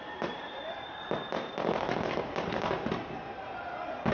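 Aerial fireworks display: a quick irregular string of sharp bangs and cracks from bursting shells, with a thin high whistle during the first two seconds and a heavier, deeper bang near the end.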